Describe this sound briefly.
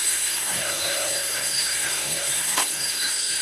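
Cordless stick vacuum cleaner running steadily, its motor giving a constant high whine over a hiss.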